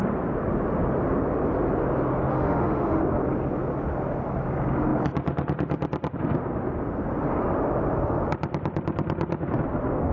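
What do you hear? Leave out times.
AH-64 Apache helicopter's rotors and turbines running steadily overhead.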